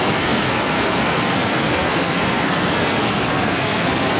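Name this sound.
waterfall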